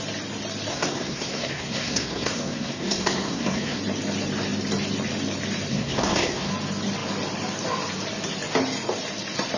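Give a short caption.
A spatula stirring and turning cooked rice in a stainless steel pressure cooker, scraping and knocking against the pot's sides at irregular moments, over a steady hiss.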